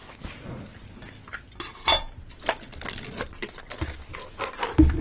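Hard fruit drops clinking and rattling in a small metal candy tin as it is handled, with scattered small clicks, one sharper click about two seconds in and a few louder knocks near the end.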